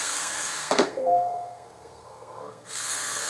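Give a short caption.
A long drag on a brass mechanical vape mod fitted with a 0.3-ohm coil.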